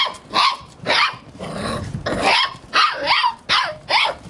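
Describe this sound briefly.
A puppy barking: a quick run of about ten short, high yaps.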